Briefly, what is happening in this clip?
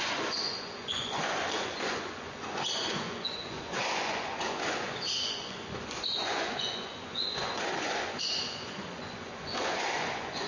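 Squash rally: the ball is struck by rackets and smacks off the court walls in a quick series of sharp hits, with players' shoes squeaking briefly on the wooden court floor.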